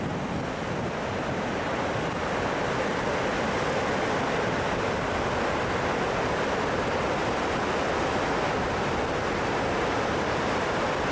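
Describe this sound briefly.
Floodwater spilling from Allatoona Dam's open spillway gates and churning in the tailwater below: a loud, steady rush of water.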